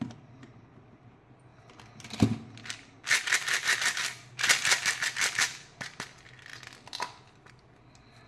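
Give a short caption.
Plastic surprise egg handled and shaken.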